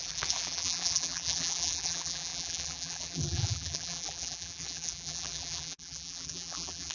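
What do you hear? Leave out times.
Parotta frying in oil on a hot dosa griddle (tawa): a steady sizzle as the flipped, oiled side browns.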